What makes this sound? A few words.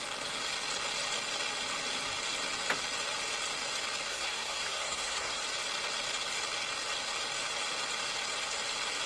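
rain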